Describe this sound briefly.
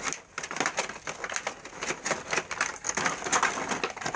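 Clear plastic blister packaging and a cardboard box being handled and slid apart, making irregular crinkling, crackling and clicking throughout.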